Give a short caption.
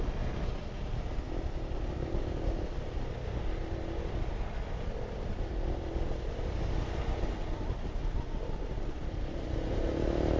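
KTM 390 Adventure's single-cylinder engine running under way, its pitch rising and falling several times as it accelerates and eases off, over a constant low rumble.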